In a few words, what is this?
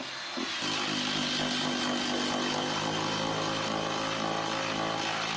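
drill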